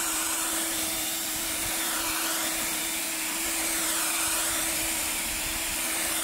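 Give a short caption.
Bosch UniversalGardenTidy 3000 electric leaf blower-vacuum running in blower mode: a steady motor whine over a rush of air as it blows wet leaves across wet stone paving.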